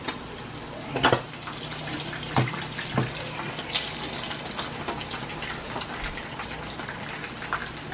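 Fish sizzling steadily in hot oil in a frying pan, with a few sharp clinks of a metal slotted skimmer against the pan as pieces are scooped out.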